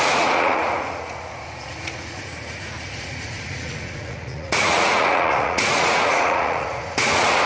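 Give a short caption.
Beretta 92A1 9mm pistol fired shot by shot in an indoor range.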